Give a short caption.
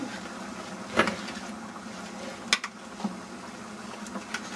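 Wooden spoon stirring cut raw tomatoes in a large aluminium stockpot, knocking sharply against the pot several times, over the steady rushing of the propane burner beneath it.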